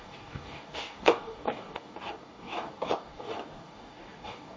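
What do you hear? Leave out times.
Thin plastic water jug being handled: a run of crackles and light knocks from the flexing plastic.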